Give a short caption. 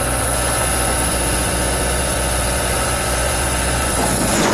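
Cat 236B skid-steer loader's diesel engine running under load as it pushes snow with its bucket.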